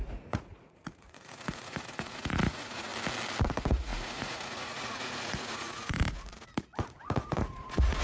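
Aerial fireworks bursting. There are sharp bangs at the start, then a dense crackling hiss for several seconds with a few bangs through it, and a quick run of bangs near the end.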